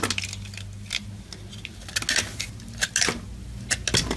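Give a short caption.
Utility-knife blade shaving and cutting into a bar of soap.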